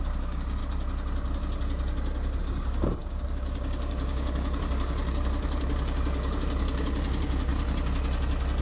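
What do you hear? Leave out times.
Iveco EuroCargo 90E18 truck's diesel engine idling steadily.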